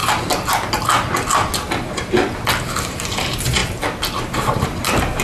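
Crispy battered fried chicken wing crust crunching as it is bitten and chewed: a fast, irregular run of sharp crackles.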